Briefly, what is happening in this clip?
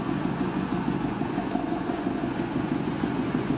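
Diesel engine of a small 600 mm narrow-gauge locomotive running steadily.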